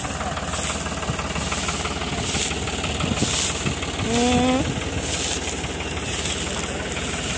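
A Massey Ferguson 20 square baler running behind a New Holland T55 tractor, baling rice straw. The baler's pickup and PTO drive work steadily along with the tractor engine, with a faint regular beat about once a second.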